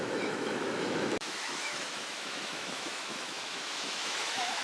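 Steady noise of waves washing on a beach, with wind on the microphone. About one and a half seconds in, a lower wind rumble cuts off suddenly, leaving the even wash of the surf.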